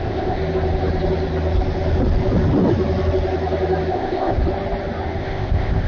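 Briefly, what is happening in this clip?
Compact hydraulic excavator running as it digs.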